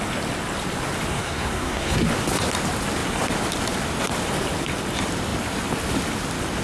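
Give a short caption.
Small creek running steadily, with scattered knocks and splashes as a container is dipped and filled in the fast-moving water.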